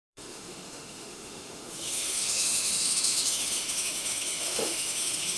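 Chicken parcels wrapped in bottle gourd leaves frying in oil in a pan: a muffled sizzle under the lid that turns to a loud, steady hiss about one and a half seconds in as the pan is uncovered.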